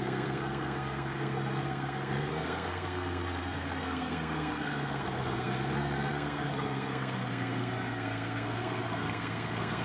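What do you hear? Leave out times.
Off-road 4x4's engine running as it drives slowly through mud, heard from inside the cab.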